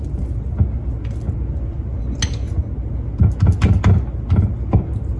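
Hands filling and rolling a flour tortilla into a burrito on a plate: scattered soft taps, knocks and rustles, busiest about three to four seconds in, over a low steady hum.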